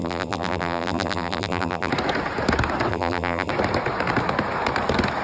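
Large-scale model freight cars rolling past on brass track, their metal wheels clicking and rattling irregularly over the rail joints, several sharp clicks a second over a steady rumble.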